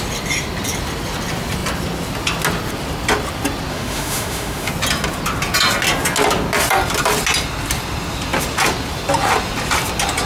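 Knocks and light clatter as an air-conditioner outdoor unit's removed fan blade and motor are handled and carried down a stepladder, the knocks bunched together from about halfway through. A steady low hum runs underneath.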